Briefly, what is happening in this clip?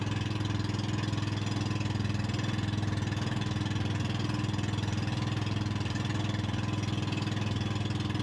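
Engine of a motorized outrigger boat (bangka) running steadily under way: a loud, even low drone that holds the same pitch throughout.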